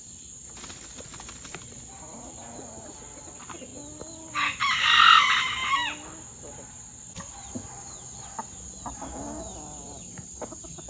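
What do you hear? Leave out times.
Backyard chickens clucking softly, broken by several loud calls.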